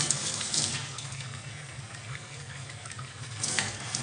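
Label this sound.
running tap water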